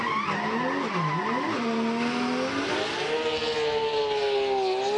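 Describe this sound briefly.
Nissan RB26 straight-six in a 1000 hp BMW M3 drift car, heard from inside the cabin.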